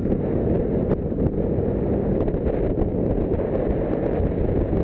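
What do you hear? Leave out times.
Steady roar of wind buffeting the camera microphone on a motorcycle riding at road speed, with engine and tyre noise running underneath.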